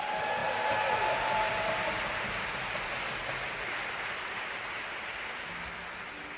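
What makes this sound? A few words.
audience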